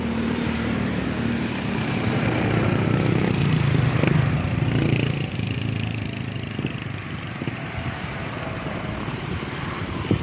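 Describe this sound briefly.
Motor vehicles passing by.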